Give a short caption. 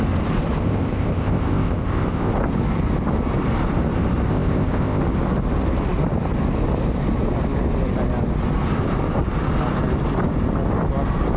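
Steady wind rushing over the microphone of a camera on a moving motorcycle, over the low rumble of road and traffic noise.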